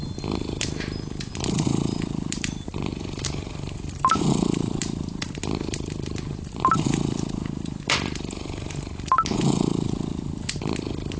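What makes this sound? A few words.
rumble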